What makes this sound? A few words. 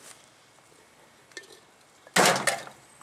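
smashing microwave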